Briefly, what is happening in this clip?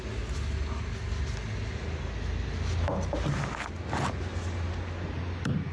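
Claw hammer driving 13mm clamp nails through a GRP drip trim into an OSB roof deck. There are a few separate taps.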